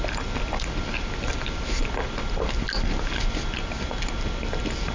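Close-miked mouth sounds of someone eating spoonfuls of soft ice cream: scattered small clicks and smacks, one a little louder about three seconds in.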